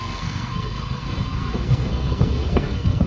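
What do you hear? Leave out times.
Motorcycle engine running steadily while riding at low speed, with rumbling road and wind noise.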